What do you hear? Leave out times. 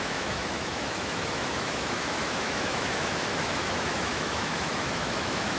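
Waterfall cascading over rocks, a steady rushing of water.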